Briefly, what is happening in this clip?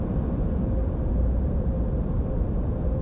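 A car's proximity-sensor warning holding one steady, unbroken tone inside the cabin, set off by the car-wash machinery close around it. Under it is the constant rush of car-wash water sprays and air-dryer blowers, which eases somewhat after the first two-thirds.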